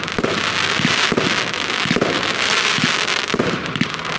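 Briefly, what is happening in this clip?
Katan 'Mixed Emotions' 37-shot firework cake firing: a fast, steady run of shots and star bursts for most of the time.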